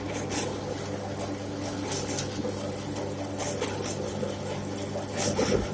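Clay pugmill running, its electric drive motor giving a steady hum while the feed rollers in the hopper turn and squeeze wet clay, with scattered irregular clicks and squishes.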